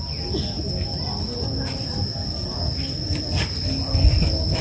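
Steady, high-pitched insect drone, a single unbroken tone from crickets or similar insects in the lakeside vegetation. A few faint light clicks and distant murmuring voices sit underneath.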